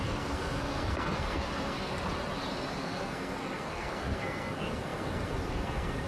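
Outdoor ambience: a steady low rumble with a faint hum that comes and goes, and a few small bird chirps around the middle.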